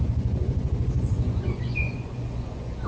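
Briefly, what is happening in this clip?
Wild birds calling in the woods.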